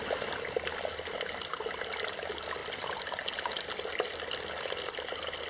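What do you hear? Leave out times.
An underground stream trickling and splashing over rocks in a cave: a steady rush of water dotted with many small splashes.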